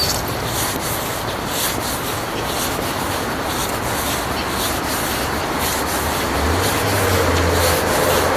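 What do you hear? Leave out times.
Handling and rubbing noise on a hand-held phone microphone while walking on asphalt.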